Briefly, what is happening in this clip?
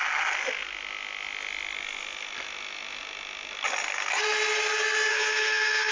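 Small electric motors of an RC model's electric retractable landing gear whining as they drive the wheel legs.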